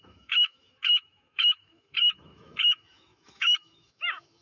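Female grey francolin calling: a rapid series of short, sharp, high notes, about two a second. The last note near the end has a different, falling shape.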